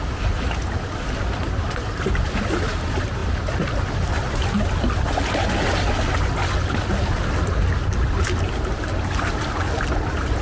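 Steady low rumble of wind buffeting the camera's microphone, with a few light ticks of footsteps on a forest path and a brief swell of rushing noise about halfway through.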